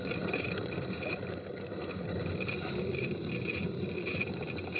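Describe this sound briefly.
A mountain bike being ridden hard along a wet dirt forest trail: steady rumble and rattle of tyres and bike over the ground, with scattered sharp knocks from bumps.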